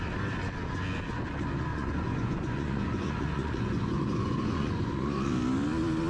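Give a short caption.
Motocross motorcycle engine running hard, its pitch climbing and dropping again and again as the bike accelerates and shifts through the gears.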